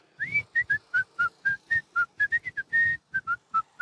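A person whistling a short tune of quick, separate notes that hop up and down in pitch, with one note held a little longer about three seconds in.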